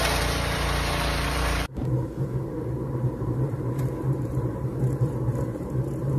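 A walk-behind snowblower's small engine running steadily while it throws snow. About one and a half seconds in it cuts off abruptly, and a lower, steady rumble with a faint thin whine follows.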